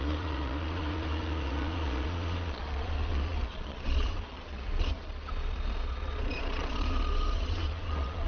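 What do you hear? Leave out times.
Caterpillar 120H motor grader's diesel engine running steadily under load.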